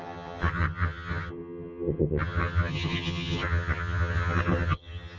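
Waterfall water pouring and splashing onto rock close to the camera. The sound changes abruptly several times, with a few sharp splashes about half a second in, and drops sharply just after four and a half seconds in.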